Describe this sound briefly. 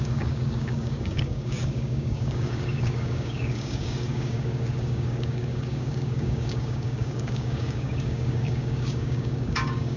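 An engine running steadily at idle, a constant low rumble with a steady hum.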